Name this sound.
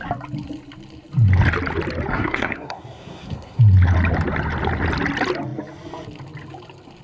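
scuba bubbles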